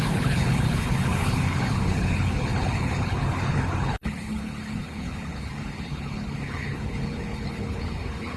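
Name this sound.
bird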